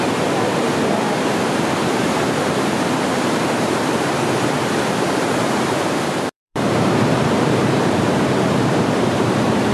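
Steady rushing of a waterfall and the torrent below it in a narrow gorge, an even wash of water noise. It drops out for a split second about two-thirds of the way through, then carries on unchanged.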